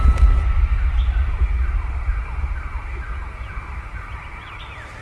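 A rising, siren-like soundtrack drone breaks off, leaving a deep low rumble that slowly fades away. Faint short bird chirps sound over quiet woodland ambience.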